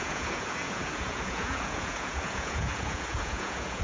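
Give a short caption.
Small stream rushing steadily over rocks.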